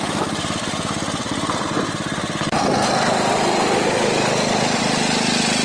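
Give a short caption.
Single-cylinder engine of a walk-behind tractor running with a rapid, even knocking chug as it pulls a trailer.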